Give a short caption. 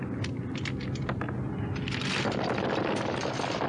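Hard clams clicking and clattering as they are tipped out of a clam rake's wire basket into a small wooden boat, over a steady low hum.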